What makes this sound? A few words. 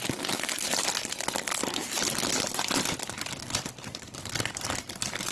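chip bag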